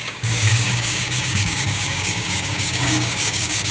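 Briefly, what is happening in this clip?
Sponge scrubbing a stainless steel kitchen sink: a steady rubbing with a few light knocks.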